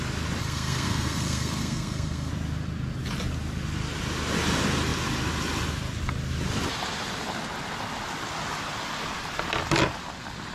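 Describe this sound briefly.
Small waves washing onto a sandy beach.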